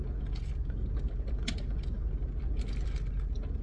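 Steady low hum of a car cabin, heard from inside the parked car, with a few faint clicks over it.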